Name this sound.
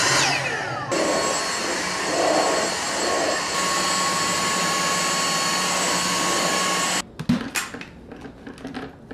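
vacuum cleaner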